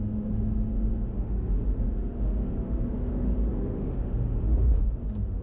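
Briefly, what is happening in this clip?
A car's engine and tyre rumble heard from inside the cabin while driving.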